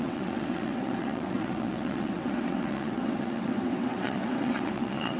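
JCB 3DX backhoe loader's diesel engine running steadily while the front loader bucket pushes soil. A few light knocks come in the second half.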